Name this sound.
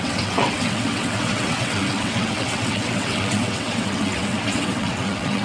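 frying oil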